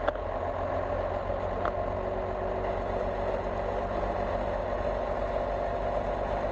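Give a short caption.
Off-road vehicle engine idling steadily.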